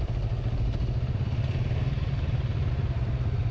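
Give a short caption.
Kawasaki Vulcan 500's parallel-twin engine running steadily as the bike is ridden, heard close up from the handlebars.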